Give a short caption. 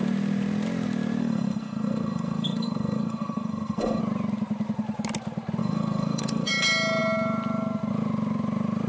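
Motorcycle engine running steadily while riding slowly over a rough, rutted dirt road, with a couple of sharp knocks from the jolting.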